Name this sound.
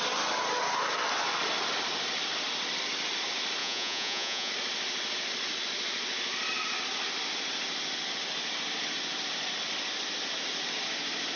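ambient noise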